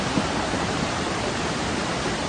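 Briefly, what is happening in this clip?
Floodwater rushing down a street in a fast torrent.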